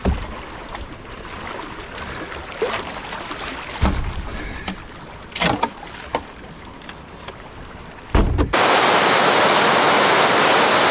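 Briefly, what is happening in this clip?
Canoe paddling on a moving river: the paddle swishes and splashes through the water, with a few dull knocks of the paddle against rock or hull.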